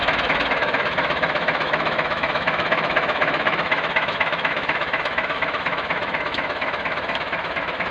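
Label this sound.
tractor engine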